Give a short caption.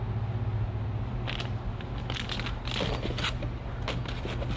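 Packaging being handled.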